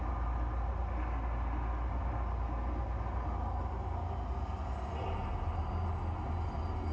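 Mirage's artificial volcano show erupting: a loud, deep, steady rumble as gas flames flare up from the top of the rock.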